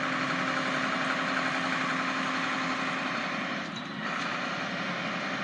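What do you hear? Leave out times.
Mack LR garbage truck running its hydraulics as the Curotto Can arm lowers the can from over the cab.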